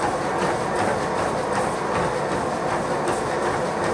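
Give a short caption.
Running footfalls striking a moving treadmill belt in a regular rhythm, over the steady running noise of the treadmill's motor and belt.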